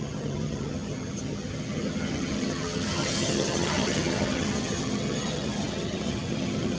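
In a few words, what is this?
engine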